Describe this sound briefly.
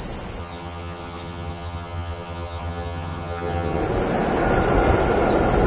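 Container freight train hauled by an electric locomotive passing at a distance.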